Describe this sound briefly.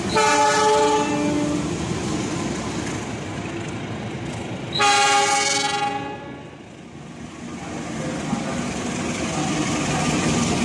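KAI diesel-electric locomotive horns sounding over the rumble of passing trains.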